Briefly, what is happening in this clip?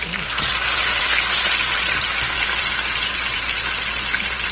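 Seasoned chicken pieces sizzling as they fry in hot grapeseed oil in a pot.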